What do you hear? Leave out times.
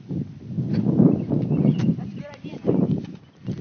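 Indistinct voices talking.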